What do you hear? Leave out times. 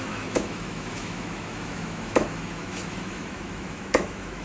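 Large curved knife chopping through a fish onto a wooden log block.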